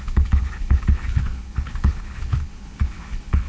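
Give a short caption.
Pen tip knocking and scraping on the writing surface as words are handwritten: about a dozen short, irregular taps with a dull thump to each.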